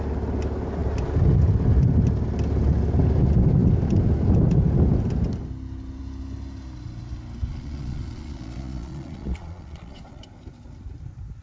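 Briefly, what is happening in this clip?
Toyota Land Cruiser FZJ80 driving over a rough dirt track, heard from on board: loud engine, road and wind rumble with frequent knocks and rattles.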